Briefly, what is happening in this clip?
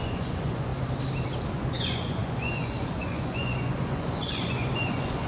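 Steady high-pitched insect chorus of crickets or katydids.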